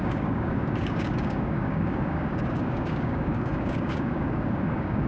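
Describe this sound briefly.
Steady airliner cabin noise in flight: a deep, even rush of engines and airflow, with faint clicks and rustles of small toys being handled on top.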